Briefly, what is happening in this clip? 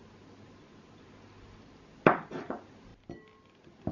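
Kitchen utensils knocking against a glass mixing bowl and a wooden cutting board. A few soft taps come first.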